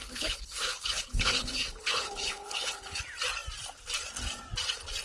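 Cow being milked by hand into a plastic bucket: rhythmic hissing squirts of milk, about two a second, as the hands pull the teats in turn. A short steady pitched sound rises in the background about two seconds in.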